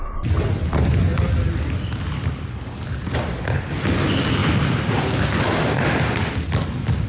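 Basketballs bouncing on a hardwood gym floor: a string of sharp thumps that echo through a large hall.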